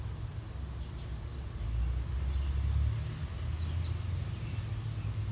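Low, steady outdoor rumble that swells about two seconds in, with a few faint high chirps above it.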